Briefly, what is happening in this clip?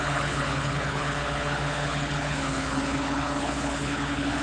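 Robotic lawn mower running as it mows across the grass: a steady mechanical hum.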